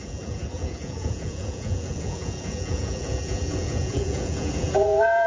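A 1975 Crown Metal Products 24-inch gauge propane-fired steam locomotive rolls along with a steady low rumble. About four and a half seconds in, its whistle blows a single chord of several notes for just over a second, stepping up in pitch as it opens and cutting off suddenly.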